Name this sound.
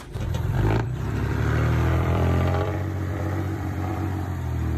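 bulldozer engine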